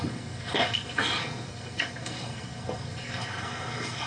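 A glass bottle set down on a table with a sharp knock, followed by a few faint clicks and handling sounds. Near the end, a rising rustle as a large plastic water bottle is lifted and drunk from.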